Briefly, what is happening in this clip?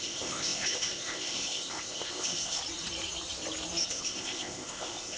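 Tropical forest ambience.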